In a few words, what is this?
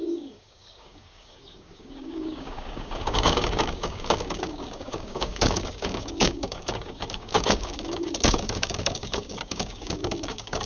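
pigeon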